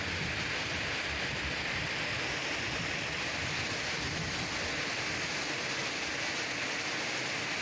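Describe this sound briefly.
Heavy rain pouring steadily.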